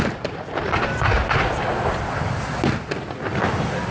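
Fireworks display: aerial shells bursting with sharp bangs at uneven intervals, a quick pair at the start, two more about a second in, one near three seconds and one near the end.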